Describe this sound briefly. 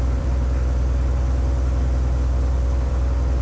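Single-engine aerobatic plane's propeller engine idling steadily as it taxis, heard inside the cockpit.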